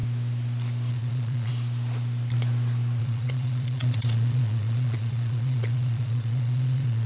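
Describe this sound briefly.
A few sparse, light clicks of rubber loom bands and fingers against the plastic pegs of a Rainbow Loom as bands are looped from peg to peg, over a steady low hum.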